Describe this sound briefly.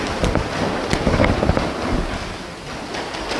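People moving about in a large church: shuffling and low murmuring voices.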